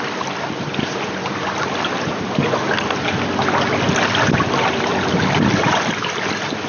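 Wind buffeting the microphone with a steady rushing hiss, with light rustling and a few soft knocks on top, the strongest about four and five seconds in.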